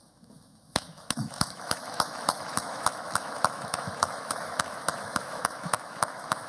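Audience applauding, starting about half a second in, with one nearby pair of hands clapping sharply and evenly, about three claps a second, above the general clapping.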